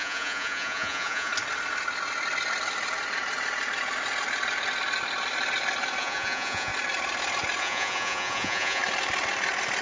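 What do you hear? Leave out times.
Diesel engine sound from a DCC sound decoder in an N gauge Class 25 model locomotive, imitating the prototype's Sulzer engine, played through the model's small speaker with some mechanism rattle.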